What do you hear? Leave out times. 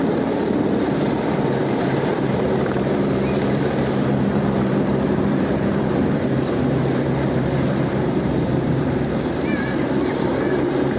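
Helibras AS350 Esquilo single-engine turbine helicopter taking off: rotor and turbine running at take-off power, a loud, steady noise with a low hum, as it lifts off, hovers and climbs away.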